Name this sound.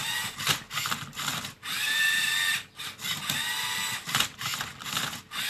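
robot motor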